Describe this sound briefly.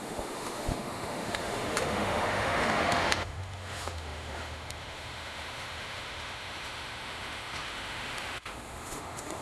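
G-scale model diesel train pushing a wedge snow plow through snow: a steady hiss and scrape of snow being shoved aside, with scattered small clicks.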